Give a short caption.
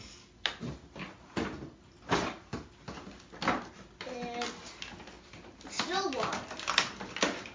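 Young girls talking, though little of it is clear words, with many short plastic clicks and knocks from a slime-making kit being stirred and handled on a table.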